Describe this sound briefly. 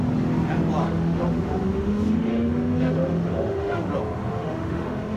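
A motor vehicle engine running.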